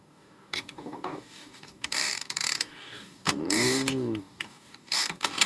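Smith Corona typewriter's power spacer and escapement mechanism clicking and ratcheting in several bursts as it is tried out, with a brief whir that rises and falls in pitch around the middle. After being tightened, the mechanism doesn't work.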